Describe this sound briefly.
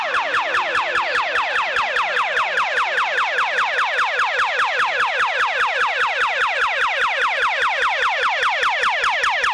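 Fire engine siren, very loud and close. It opens with a held tone that glides down.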